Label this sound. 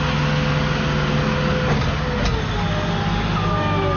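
forklift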